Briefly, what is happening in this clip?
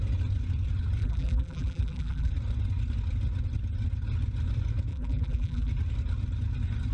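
Motorboat under way at a steady speed: a continuous low engine drone mixed with the churning of the wake right behind the stern, the engine running smoothly.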